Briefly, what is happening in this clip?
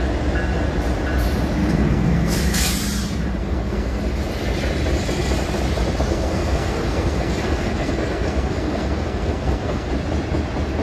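Freight train cars rolling past with a steady low rumble.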